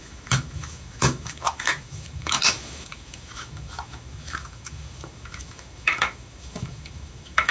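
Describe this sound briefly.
Hands handling a small plastic Play-Doh tub and taking the dough out: scattered sharp plastic clicks and taps.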